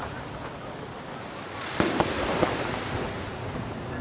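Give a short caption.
Fireworks going off.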